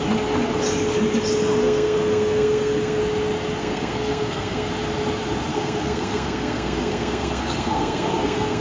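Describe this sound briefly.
Electric train at a station platform giving off a steady hum with one held mid-pitched tone over a rushing background noise.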